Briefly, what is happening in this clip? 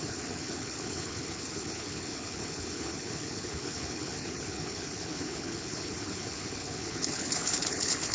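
A steady roar in a kitchen.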